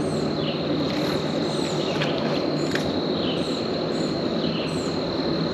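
Wooded lakeshore ambience: a steady high insect drone, with a bird repeating a short, falling call every second or so. Two faint clicks come near the middle.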